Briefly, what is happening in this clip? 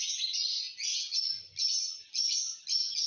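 A colony of zebra finches calling: many short, high chirps in quick succession, overlapping.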